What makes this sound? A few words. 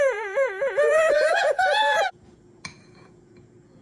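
laughter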